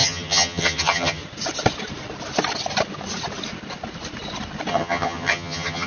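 Hands handling a small cardboard toy-car box and working its end flap open: scattered light taps and rustles of thin card, with one sharper click near the end.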